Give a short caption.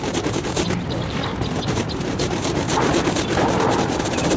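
Small roller rolled back and forth over a wet coat of resin on a boat's deck.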